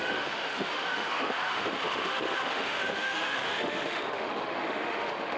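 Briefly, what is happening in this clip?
Boeing 767-300ER freighter's twin turbofan engines at takeoff thrust during the takeoff roll.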